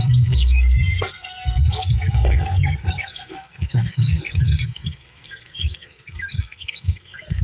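Small birds chirping in many short, scattered calls, over an uneven low rumble that comes and goes and is loudest at the start and again near the end.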